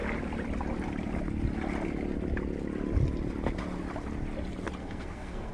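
Water trickling and sloshing in a shallow stream as it is stirred by wading and a hand scoop net, with a few small sharp splashes.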